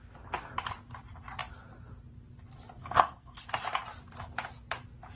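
Scattered light clicks and knocks of small objects being handled, with a busier patch of them a little after the middle, ending in one sharp, much louder snap.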